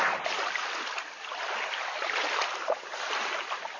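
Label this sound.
waves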